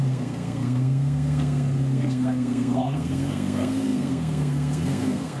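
Jeep Wrangler engine working under load as it crawls up a steep, slick clay rut, its revs rising and falling several times as the throttle is worked.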